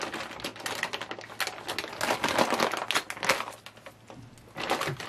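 Clear plastic packaging bag crinkling and rustling in the hands as it is opened and handled, with a short lull about three and a half seconds in before the crinkling picks up again.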